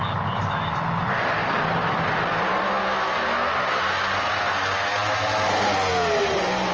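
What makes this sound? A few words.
car engine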